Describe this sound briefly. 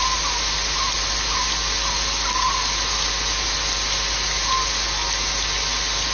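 Steady high-pitched hiss of a night-time insect chorus.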